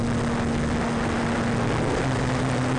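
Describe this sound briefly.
Small RC aircraft's motor and propeller droning steadily in flight, its pitch dipping and rising a few times, over a constant rush of wind noise.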